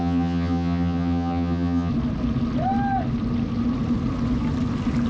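Fish deep-frying in a large wok of hot oil, the oil bubbling and sizzling steadily over a steady low hum.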